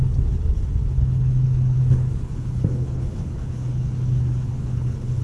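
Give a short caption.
A steady low motor drone, wavering slightly in pitch, over a constant low rumble.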